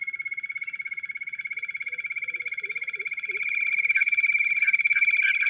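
Jungle bush quail calling: a rapid pulsed trill held on one high pitch, growing louder about three and a half seconds in.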